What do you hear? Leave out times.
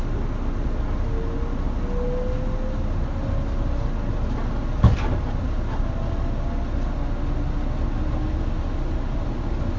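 117-series electric train running.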